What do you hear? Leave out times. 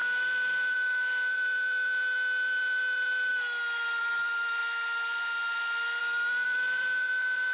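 A shop vacuum starts up and runs.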